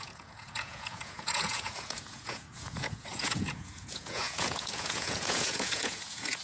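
Irregular rustling and crackling made of many small clicks, loudest about five and a half seconds in.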